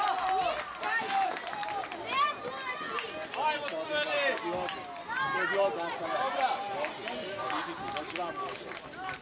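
Many high-pitched voices overlapping, children and adults shouting and calling out during youth football play.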